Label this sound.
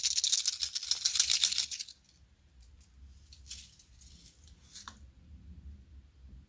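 lure rattle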